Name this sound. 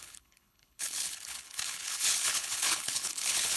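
plastic bag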